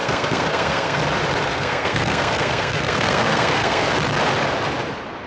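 Fireworks going off in a dense, continuous barrage, the bangs and crackle too fast to separate, easing off about four and a half seconds in.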